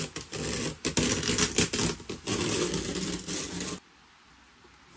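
Rapid scraping and crinkling of a paper towel as excess caulk is wiped off fingers onto it, with many quick clicks, stopping abruptly about four seconds in.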